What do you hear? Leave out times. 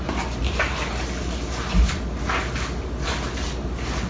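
Hands kneading and squeezing raw ground venison mixed with seasonings in a plastic bowl: an irregular run of wet squishing and slapping.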